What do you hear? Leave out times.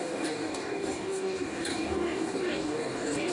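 Cabin sound of a 2014 NovaBus LFS articulated hybrid bus under way: the Cummins ISL9 diesel and Allison EP 50 hybrid drive hum steadily.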